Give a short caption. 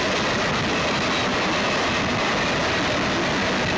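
Freight cars of a Union Pacific manifest train rolling past close by: a loud, steady noise of steel wheels on rail that holds unchanged throughout.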